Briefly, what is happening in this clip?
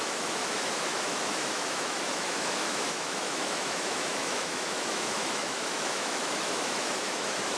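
The Aare river rushing through a narrow rock gorge: a loud, steady rush of water.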